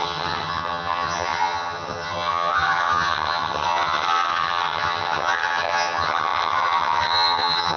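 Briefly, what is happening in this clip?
Volleyball being played in a large echoing gym: many overlapping voices of players and spectators calling and shouting, with sharp smacks of the ball.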